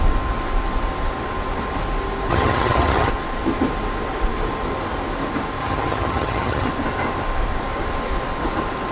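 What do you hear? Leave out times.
JR East 415 series electric multiple unit running along the track, heard from inside its front car: a steady rumble of wheels on rail with a faint steady high tone.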